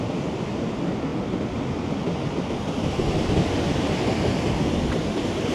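Sea surf washing steadily at the shore, with wind noise on the microphone.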